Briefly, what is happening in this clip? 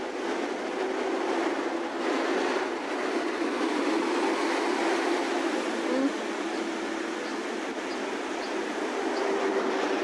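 Steady loud mechanical noise with a low droning hum and no clear break.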